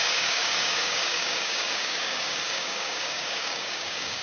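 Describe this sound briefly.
Hot oil in a kadhai of frying chicken sizzling loudly as wet onion-garlic-ginger masala paste goes in.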